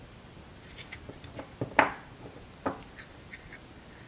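Small clicks and knocks from desoldering a circuit board with solder wick and a soldering iron, scattered and faint, the loudest about halfway through.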